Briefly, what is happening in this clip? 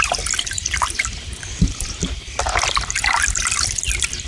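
Water splashing and sloshing in a plastic basin as hands rub and turn raw chicken drumsticks to wash them.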